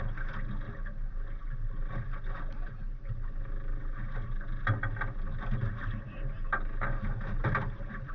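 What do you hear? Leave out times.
Steady wind and water noise aboard a small boat: a continuous rough rushing on the microphone, with a few sharp knocks here and there.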